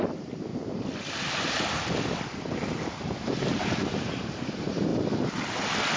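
Small waves breaking and washing up a fine shingle beach, with wind buffeting the microphone as a low rumble. The wash swells twice, about a second in and again near the end.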